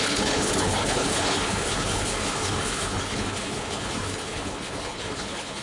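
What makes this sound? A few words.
diesel locomotive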